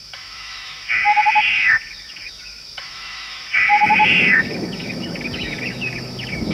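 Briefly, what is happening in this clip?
Boubou shrikes calling.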